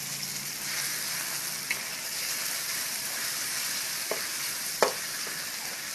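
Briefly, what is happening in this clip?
Raw beef dropped into a hot oiled steel wok, starting to sizzle the instant it hits, with a few sharp clicks of the metal spatula against the wok.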